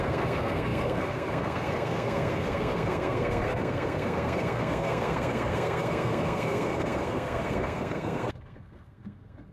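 Boat running under way: a steady engine with wind and water noise. It cuts off suddenly near the end, leaving a much quieter background.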